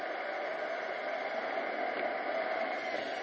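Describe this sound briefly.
iRobot Roomba 770 robot vacuum running: a steady, even whir of its vacuum motor and brushes.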